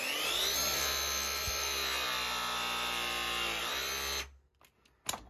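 Milwaukee M18 Force Logic battery press tool pressing a 1 1/2-inch copper press fitting: the motor winds up in pitch, runs steadily for about four seconds, sags slightly in pitch and cuts off as the press cycle completes. Two short clicks follow near the end.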